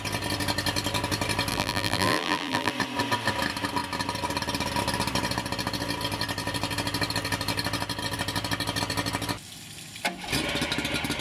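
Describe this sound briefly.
Yamaha 50 hp two-stroke tiller outboard running out of the water on a garden-hose flush.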